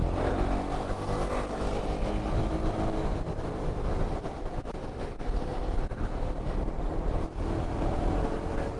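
Motorcycle engine running steadily while riding at road speed, with heavy wind rush over the helmet-mounted microphone.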